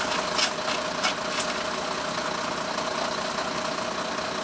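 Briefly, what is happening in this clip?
Tow truck engine running steadily.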